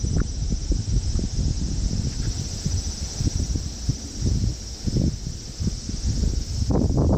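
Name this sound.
wind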